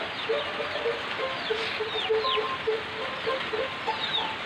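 Chickens clucking in a steady run of short low clucks, about three a second, mixed with higher chirps that fall in pitch, over the steady hiss of heavy rain.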